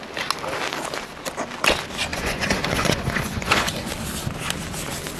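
Thin paperboard retail box being opened by hand: card scraping and crackling, with a sharp snap about one and a half seconds in and another about a second later as the flap and lid come free.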